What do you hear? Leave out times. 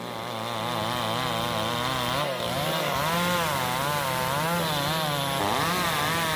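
Two-stroke chainsaw cross-cutting a thick mangium (acacia) log at high revs. The engine pitch wavers as the chain loads up in the cut, and it sinks sharply and recovers a few times.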